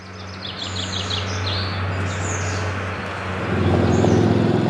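Small birds chirping and singing for the first couple of seconds, then about three and a half seconds in a quad bike's engine comes in and runs steadily as the loudest sound.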